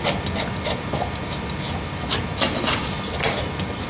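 Light metallic clicks and scrapes of a Stanley No. 9 1/2 block plane's lever cap and modified knob being fitted and worked by hand, irregular small ticks with one sharper click about three and a half seconds in.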